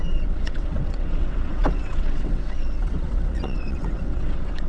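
Charter fishing boat's engine running with a steady low rumble, with a few small clicks and short high chirps over it.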